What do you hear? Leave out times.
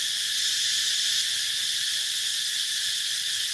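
Steady, unbroken high-pitched chorus of jungle insects.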